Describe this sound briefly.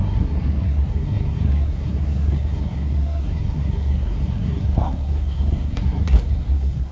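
Honda Accord idling, heard from inside the cabin as a steady low rumble, with a few small clicks late on.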